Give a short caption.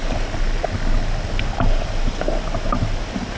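Muffled underwater sound picked up through a camera's waterproof housing: a low, uneven rumble of moving water with scattered sharp clicks.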